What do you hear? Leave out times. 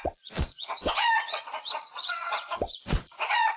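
Farmyard chicken sounds: hens clucking and chicks peeping in quick, overlapping calls, with a rooster crowing.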